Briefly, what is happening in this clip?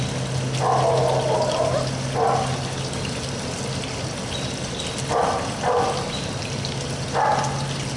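Garden water feature trickling and splashing steadily into a small pond, over a low steady hum.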